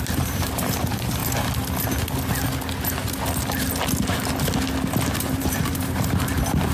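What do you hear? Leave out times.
Hoofbeats of a ridden quarter horse jogging on arena sand.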